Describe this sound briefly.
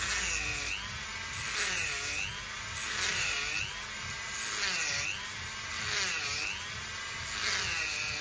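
Handheld rotary tool running at high speed, its bit grinding grooves into a coconut shell.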